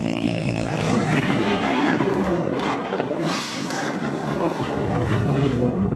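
Motorcycle riding at road speed: wind rushing over the microphone over the steady run of the engine.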